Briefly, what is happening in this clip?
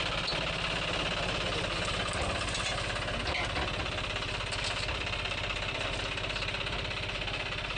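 John Deere 5310 three-cylinder diesel tractor engine idling steadily.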